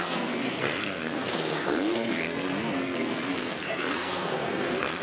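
Several motocross bikes' engines revving hard at once, their pitch rising and falling over and over as the riders throttle on and off over the jumps.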